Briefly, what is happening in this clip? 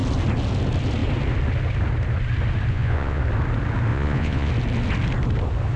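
Onboard sound of a sport motorcycle riding at speed: heavy wind rumble on the microphone over the steady running of the engine, with gusty swells in the wind noise.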